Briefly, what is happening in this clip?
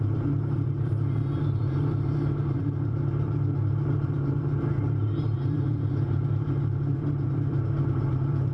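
A wake boat's inboard engine drones steadily under load, with the wake water churning and hissing behind the stern. The drone holds an even pitch.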